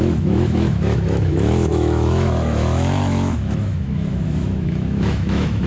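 ATV engines running hard and revving up and down, pitch rising and falling with the throttle, with some clatter from the quads over rough ground.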